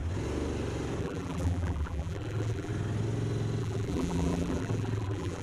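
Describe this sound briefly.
Yamaha Wolverine X2 side-by-side's 847cc parallel-twin engine, heard from inside the cab while crawling slowly over boulders. Its pitch rises and falls repeatedly as the throttle is fed on and off.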